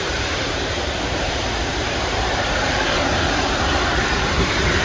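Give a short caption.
Atlas V rocket launch noise at close range.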